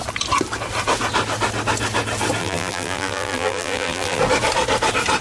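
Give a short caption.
A dog panting.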